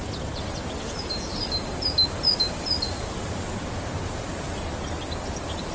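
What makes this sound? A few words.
bird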